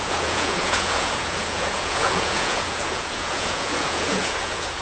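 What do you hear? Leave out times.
Waves washing against the shore in a steady wash, with wind noise.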